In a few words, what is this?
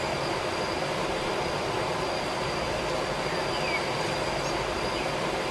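ambient noise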